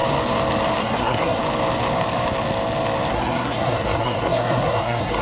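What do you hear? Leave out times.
Diesel engines of road surfacing machinery running steadily: a Bomag pneumatic-tyred roller and the surfacing lorries, with a steady whine over the engine noise.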